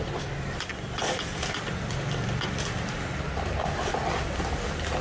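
Cardboard box and paper leaflet being handled and rummaged through, making scattered crinkles and light clicks over a steady low hum.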